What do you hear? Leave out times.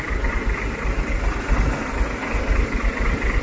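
Steady low rumble of an idling diesel truck engine, with no sharp events.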